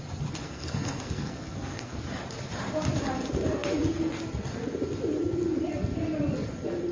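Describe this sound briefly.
A horse cantering on soft indoor arena footing, its hooves landing as dull thuds.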